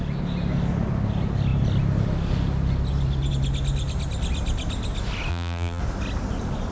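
A rapid, high chirping trill of about ten chirps a second, lasting a second or two near the middle, over a steady low hum.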